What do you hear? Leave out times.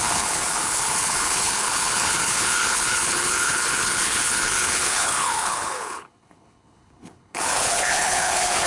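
Dolmar corded electric chainsaw cutting into beech wood, a steady motor whine over the rasp of the chain.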